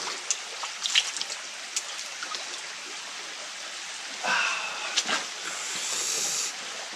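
Spring water of the Júcar's source running steadily, with a few small splashes and a louder stretch of splashing about four and a half seconds in as water is scooped up by hand to drink.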